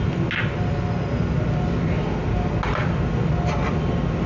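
A few light taps and clinks of small glass bowls against a glass mixing bowl as dry batter ingredients are tipped in: one about half a second in, a quick pair near the middle and a fainter one after, over a steady low background hum.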